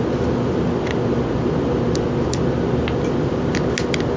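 Small, sharp plastic clicks and fingernail ticks as a micro SD card is worked out of the card slot of an HTC HD2 phone with its back cover off. The clicks come irregularly, the loudest about four seconds in, over a faint steady hum.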